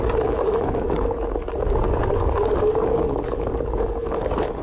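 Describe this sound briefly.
Skateboard wheels rolling over a packed-dirt trail: a continuous gritty rumble with small clicks from pebbles and bumps, over a steady mid-pitched hum.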